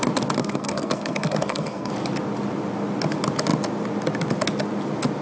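Typing on a keyboard: quick, uneven runs of faint key clicks with short pauses between them.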